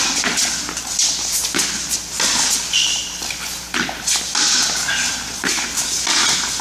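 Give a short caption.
Tennis ball knocking off rackets and bouncing on an indoor hard court during a doubles rally. Each hit echoes around the hall.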